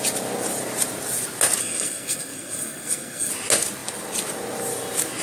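Dough being kneaded by hand on a wooden cutting board: faint rubbing and pressing, with two sharp clicks, one about one and a half seconds in and another about two seconds later.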